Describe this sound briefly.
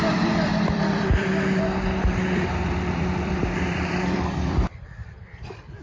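Heavy truck engine running close by as the truck drives along a dirt track.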